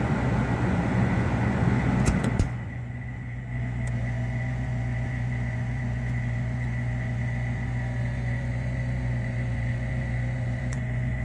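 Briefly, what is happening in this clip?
1985 Jaguar XJS climate-control system running.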